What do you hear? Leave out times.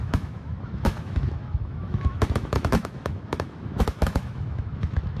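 Aerial firework shells bursting in quick succession.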